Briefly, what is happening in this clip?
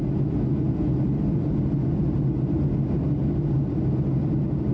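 Steady in-flight cabin noise of a Boeing 737-700 heard from a window seat beside the wing: the CFM56-7B turbofan engine and rushing airflow as a loud, unchanging low drone.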